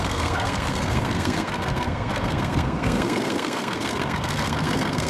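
Street noise: a vehicle engine running and traffic, with several people talking indistinctly.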